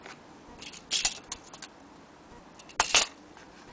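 Handling noises from a vintage gramophone needle sharpener set in its card box: a few light clicks and two short, loud scrapes, one about a second in and one at about three seconds.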